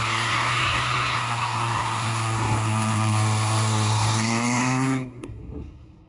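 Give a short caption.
Straight-piped Jeep Grand Cherokee 4.0 straight-six held at high revs for a burnout: a loud, steady exhaust note, with a tyre spinning on the pavement, that I think was only one wheel.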